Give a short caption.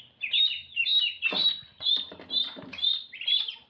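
A group of ducklings peeping continuously: rapid, high-pitched, repeated calls, several overlapping at once, easing off for a few moments now and then before picking up again.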